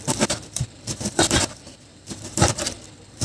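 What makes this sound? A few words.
knife cutting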